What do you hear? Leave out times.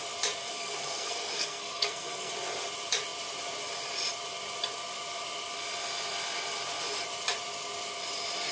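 Hand-held chisel scraping and cutting a small wooden spindle turning on a wood lathe: a continuous rasping scrape with frequent short, irregular sharper strokes over the lathe's steady whine.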